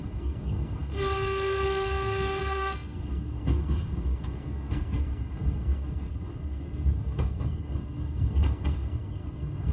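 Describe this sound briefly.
81-717.5 metro train running on open track, heard from the driver's cab: a steady low rumble with scattered rail-joint clicks.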